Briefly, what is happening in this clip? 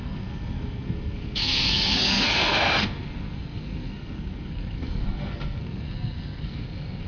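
Snowboards sliding fast down a plastic-mat ramp.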